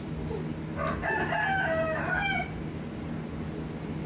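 A rooster crowing once, a single call of about a second and a half starting about a second in, over a steady low hum.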